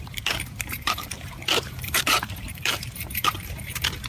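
Light metallic jingling in short clinks, a little under two a second, keeping a walking pace.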